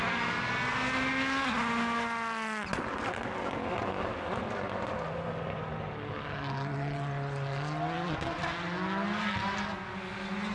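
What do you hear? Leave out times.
Audi S1 EKS RX quattro rallycross car's turbocharged four-cylinder engine accelerating hard, its pitch climbing and dropping in quick steps through a string of upshifts. Sharp cracks come at several gear changes.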